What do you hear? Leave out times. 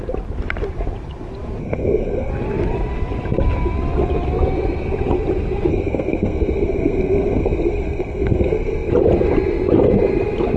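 Underwater recording.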